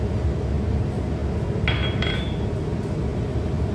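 A small ceramic bowl clinks twice against a hard surface, two short ringing clicks about a third of a second apart near the middle, over a faint steady background hum.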